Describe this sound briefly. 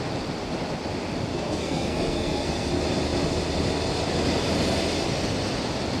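Motorcycle riding at steady cruising speed: a continuous engine drone mixed with rushing wind and tyre noise.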